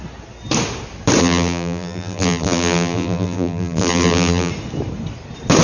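Aerial fireworks bursting overhead: a string of about seven loud, sharp bangs at uneven gaps, some in quick pairs, each dying away over about half a second.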